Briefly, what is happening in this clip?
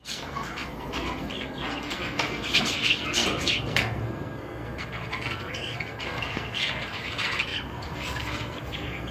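Many birds chirping and squawking without a break, with a couple of sharp knocks.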